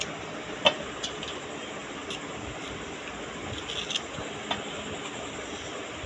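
Kitchen knife slitting fresh okra pods held in the hand: a scatter of small sharp clicks and snaps as the blade goes through the pods, the loudest about half a second in. A steady hiss sits underneath.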